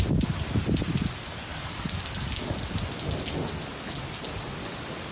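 Heavy rain falling steadily during a thunderstorm, with many small drop ticks, and a short low rumble about half a second to a second in.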